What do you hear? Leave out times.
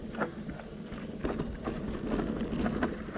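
Electric mountain bike riding along a trail: a steady rush of tyre and wind noise with scattered clicks and rattles from the bike.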